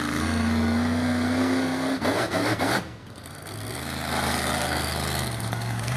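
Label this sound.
monster truck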